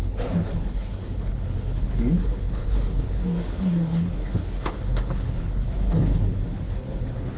Parc du Chateau, Nice, France - Descending in the lift from the park to the street
The Parc du Chateau is on a hill to the east of Nice's beaches. To get up there you can either trek up the stairs or road, or you can take the lift. This recording was made (with a ZOOM H1) on the lift journey down from the hill top to street level. When you exit the lift you walk down a tiled passage and this was filled with a long queue of people waiting to use the lift.